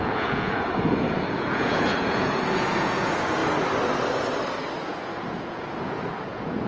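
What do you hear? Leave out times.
Jet airliner passing by.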